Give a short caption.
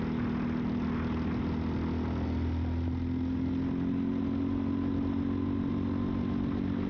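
Briggs & Stratton LO206 four-stroke kart engine at racing speed, heard from on board: the engine pitch climbs steadily along the straights and drops away when the driver lifts for corners, several times over.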